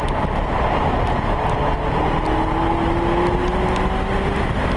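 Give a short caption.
Car engine running hard around a race circuit. Its note rises and falls several times with throttle and gear changes. Heavy wind rush is on the outside-mounted camera.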